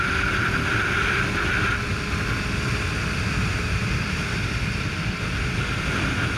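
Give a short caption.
Motorcycle running at steady road speed, with heavy wind rush over the microphone.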